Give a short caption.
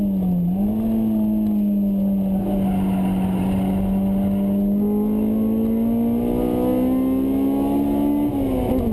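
Honda S2000's four-cylinder engine through a Mugen exhaust, heard from inside the cabin at speed.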